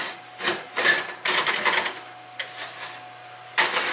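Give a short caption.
Metal clattering and scraping of an oven rack and baking sheet being handled and slid back into the oven, in several bursts.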